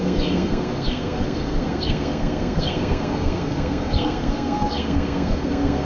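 Satin-gloved fingertips gently tapping on a camera lens in a steady rhythm, about three soft taps a second. Faint, high, falling chirps sound now and then behind the taps.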